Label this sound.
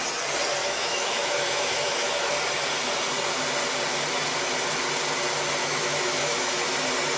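heat gun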